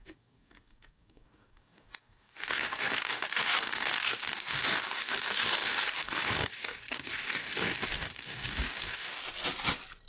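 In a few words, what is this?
ratchet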